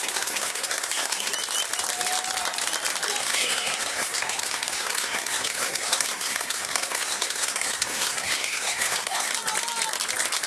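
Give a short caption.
A small group of people applauding steadily, with voices calling out over the clapping.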